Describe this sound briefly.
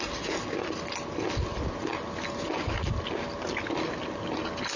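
Close-miked chewing and crunching of prawns, with many small sharp clicks and crackles of shell and flesh being bitten and handled. A few louder crunches stand out.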